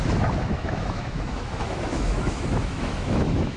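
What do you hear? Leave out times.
Wind buffeting the microphone, with the low rumble of the moving narrow-gauge train underneath.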